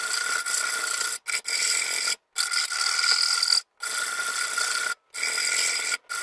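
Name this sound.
metal file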